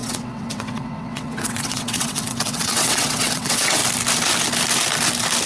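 Clear plastic wrapping crinkling as hands handle it and pull it open. A few light clicks come first, then the crinkling starts about a second in and grows louder toward the end, over a steady low hum.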